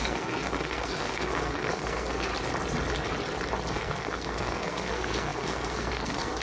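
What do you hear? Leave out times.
A pot of beef pochero stew simmering, a steady bubbling with a couple of sharper pops.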